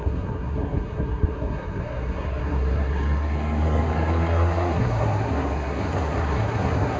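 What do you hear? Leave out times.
A motor vehicle's engine running steadily under way, with wind and road noise over it.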